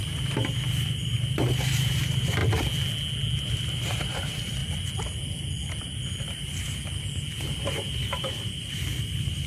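Rustling and scattered footsteps in grass, over a steady high-pitched chirring of night insects.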